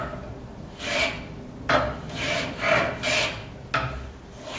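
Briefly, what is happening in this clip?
Metal hand plane shaving a strip of wood on a workbench.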